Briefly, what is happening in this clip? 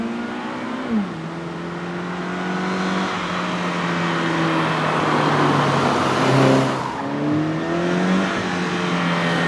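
2013 Subaru BRZ's 2.0-litre flat-four engine, heard from the roadside as the car drives past several times. Its pitch climbs as it accelerates and drops as it goes by.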